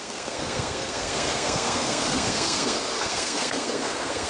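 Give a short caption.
Sea waves washing and breaking over shoreline rocks, with wind buffeting the microphone in a low, gusty rumble.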